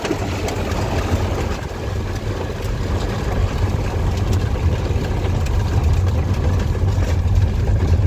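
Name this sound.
car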